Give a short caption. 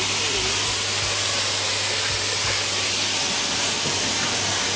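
Vacuum cleaner running steadily with a loud hiss of rushing air over a low motor hum, sucking dust out of a car's heater.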